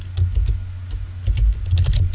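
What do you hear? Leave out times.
Typing on a computer keyboard.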